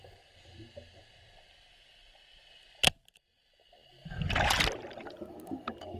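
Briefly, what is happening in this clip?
Muffled underwater sound.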